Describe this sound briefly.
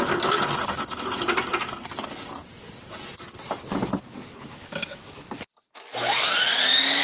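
DeWalt miter saw cutting aluminum T-track.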